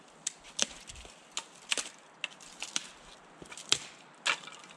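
Dry dead sticks and twigs cracking and snapping as they are gathered by hand: about ten sharp cracks at irregular intervals, the loudest near the end.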